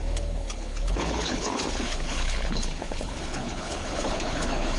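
Honda Accord's 2.4-litre four-cylinder idling with the air conditioning on, heard inside the cabin as a steady low rumble, with faint voices over it.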